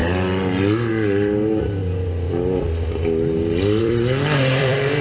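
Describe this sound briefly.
Off-road buggy engines revving hard, their pitch climbing and dropping over and over with the throttle.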